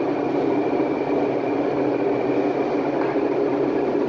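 Commercial onion-frying machine (20 kg per batch) running steadily while frying onions: an even mechanical rumble with a faint steady high whine, and a small click about three seconds in.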